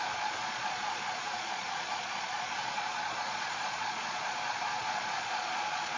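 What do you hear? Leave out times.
Handheld hair dryer running steadily without a break: a constant rush of air with a motor whine on top.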